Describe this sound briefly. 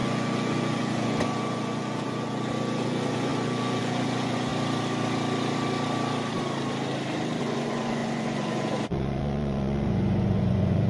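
Small engine running at a steady speed.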